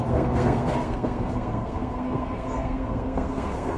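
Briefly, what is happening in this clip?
Ueda Kotsu MoHa 5253 round-window electric railcar running, heard from a seat inside the car.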